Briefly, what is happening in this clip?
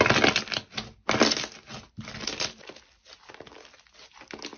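Hands pressing, stretching and folding thick white slime mixed with small plastic block pieces, making a steady run of small crackles, clicks and squishes.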